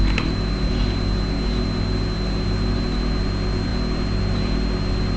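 Steady low electrical hum under an even hiss, with a thin high-pitched whine. This is the background noise of the recording setup. A couple of faint clicks come just after the start.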